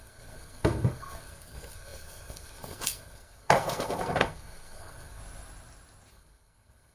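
Kitchen cookware being handled: a couple of knocks about a second in, a light click, then a louder clatter lasting under a second around the middle.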